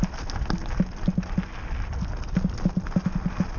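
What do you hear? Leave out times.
Trek Roscoe 6 hardtail mountain bike rolling over a rough trail: irregular clusters of knocks and clatter as it bounces over bumps, over a steady low wind rumble on the microphone.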